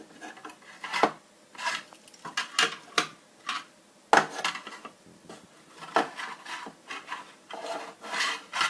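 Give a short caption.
Handling noise of a 3D-printed plastic vacuum hose adapter. It starts with faint clicks.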